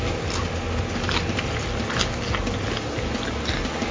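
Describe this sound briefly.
A man biting into and chewing a section of vegan burger with lettuce: irregular soft clicks and crunches of chewing over a faint low hum.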